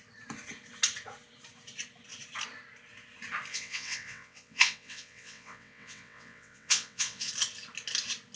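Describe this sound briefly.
Scissors snipping and cupcake liners crinkling as they are cut and handled: a run of small, irregular clicks and rustles.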